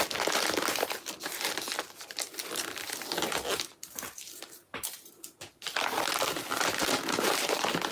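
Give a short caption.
Clear plastic sleeve and paper padded mailer crinkling and rustling as a wrapped binder is handled and slid into the mailer.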